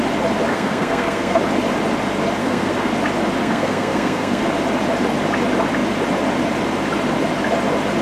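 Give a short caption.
Steady running and trickling water from aquarium filtration, with no breaks or distinct splashes.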